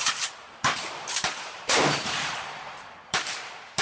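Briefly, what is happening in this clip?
IIA Defense 5.56mm rifle firing a long string of single shots at an uneven, often quick pace, each shot sharp with an echoing tail.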